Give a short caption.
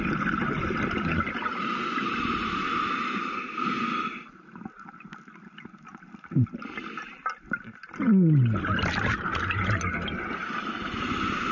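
A scuba diver breathing underwater through a regulator.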